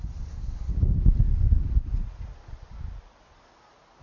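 Wind buffeting the microphone outdoors: an irregular low rumble that swells about a second in and dies away by about three seconds.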